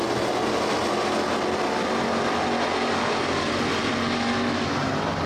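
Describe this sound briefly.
A field of dirt-track street stock race cars, their V8 engines running together in a loud, steady drone, with several engine notes rising and falling as the cars go around the track.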